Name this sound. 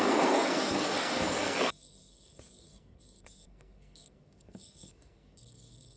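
stylus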